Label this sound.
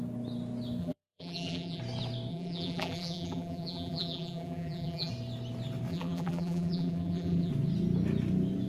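chicks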